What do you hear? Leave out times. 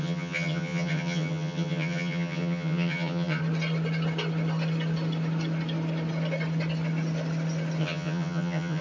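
Electric-motor-driven coconut husk pulverizer running steadily with a strong low hum as handfuls of coconut fibre are fed into its hopper and shredded, with scattered light ticks and crackles from the material.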